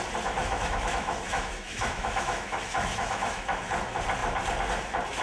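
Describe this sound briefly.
Aztec dancers' ankle rattles and footfalls in a steady, rhythmic clatter.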